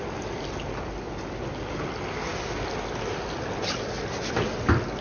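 Water pouring over a soil watershed model as simulated rain: a steady trickling splash. A couple of brief knocks come near the end.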